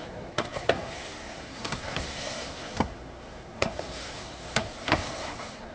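Metal sheet trays holding aluminium chiffon tube pans clanking and scraping as they are slid onto the floor of a deck oven: several sharp metallic knocks, with sliding scrapes between them.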